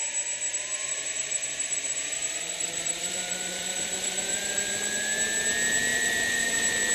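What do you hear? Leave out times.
Small multirotor drone's electric motors and propellers whining as they spin up on the ground.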